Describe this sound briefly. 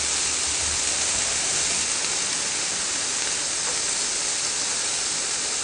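Marinated Korean beef (galbi and bulgogi) sizzling steadily on an electric grill plate.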